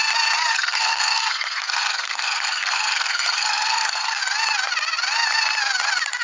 Close-recording of an electric pepper mill.
electric, motorized, pepper-mill